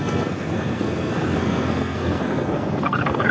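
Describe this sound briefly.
Motorcycle engine running steadily while riding, with wind rushing over the microphone.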